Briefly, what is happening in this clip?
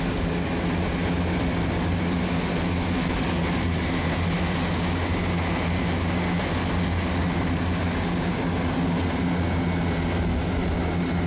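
Airbus A400M Atlas's four turboprop engines running with their eight-bladed propellers turning as the aircraft taxis, a steady deep drone with a low hum.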